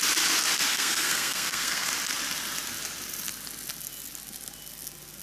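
N-gauge model train (Microace Keikyu 2100 series) running on TOMIX canted track: a rushing rattle of wheels with many sharp clicks at the rail joints, fading steadily as the train slows and stops a little past halfway.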